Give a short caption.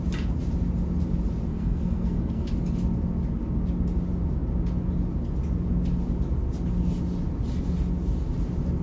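Car ferry's engines heard inside a cabin: a steady low rumble with a regular pulsing hum.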